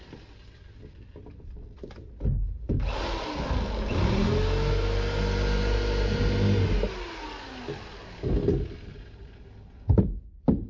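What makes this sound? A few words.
power tool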